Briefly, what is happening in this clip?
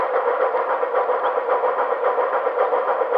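HO-scale model train running along the track, heard close up from a camera riding on a flat car behind the locomotive's tender: a steady whir with fast, even clicking from the wheels and running gear.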